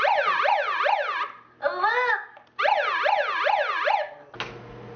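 Handheld megaphone sounding its siren: loud, fast rising-and-falling wails, about three a second, in two runs with one slower rise and fall between them, cut off with a click near the end.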